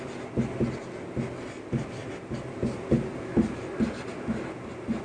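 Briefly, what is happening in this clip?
Marker pen writing on a whiteboard.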